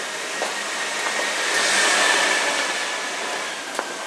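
A vehicle passing close by, its sound swelling to a peak about two seconds in and then fading, over footsteps on the pavement.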